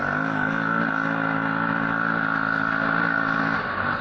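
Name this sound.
ATV engine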